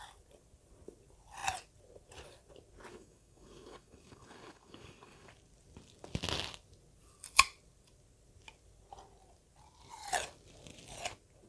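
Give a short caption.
A person biting and chewing pieces of raw Korean pear close to the microphone, with repeated crisp, juicy crunches.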